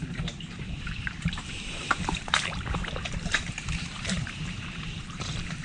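Shallow water sloshing and splashing with many scattered small clicks and knocks, over a low rumble.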